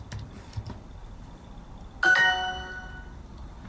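A few light computer-keyboard typing clicks, then about two seconds in a bright chime rings out and fades over about a second: the Duolingo app's correct-answer sound.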